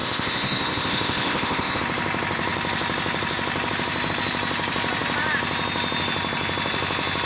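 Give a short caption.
Corded electric impact tool running continuously against a steel pin joint, with rapid, even hammering and a high motor whine.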